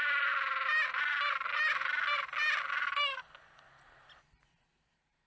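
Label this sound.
penguin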